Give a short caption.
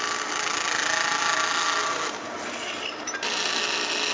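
Marvel metal-cutting band saw running as its blade cuts through steel angle iron. It is a steady noisy sound in two stretches.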